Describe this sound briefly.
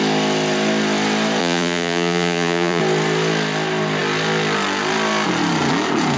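Lifted mud bog truck's engine at full throttle.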